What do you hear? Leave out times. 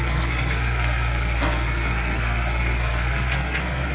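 A steady low mechanical drone with a few faint clicks.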